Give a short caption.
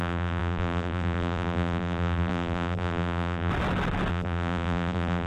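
Loud, steady wind noise rushing over the microphone of a camera mounted on a moving sport bike. Beneath it the 2008 Honda CBR1000RR's inline-four engine note is faint, its pitch slowly rising and falling.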